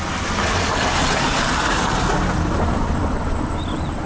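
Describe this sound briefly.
Wind buffeting the microphone outdoors: a steady low rumble.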